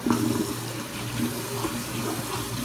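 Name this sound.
water tap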